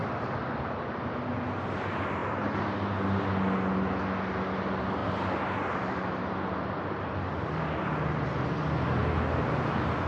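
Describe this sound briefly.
Road traffic heard from a moving vehicle on a multi-lane road: steady road noise, with the engines of passing cars swelling and fading.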